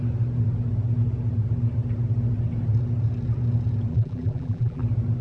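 Steady low room hum with a few faint mouth clicks from chewing a soft-baked snack bar.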